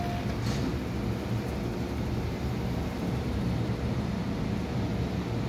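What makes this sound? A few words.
subway train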